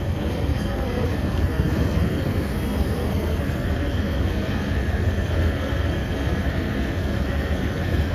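Steady low rumble of city background noise, even and unbroken, with no distinct events.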